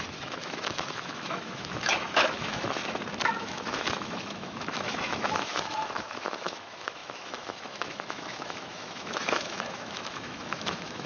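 Mountain bike rolling fast downhill on a dirt and grass trail: a continuous crackle of tyres over dirt, twigs and grass, with the bike rattling. There are sharper knocks about two seconds in, and a louder stretch near the end.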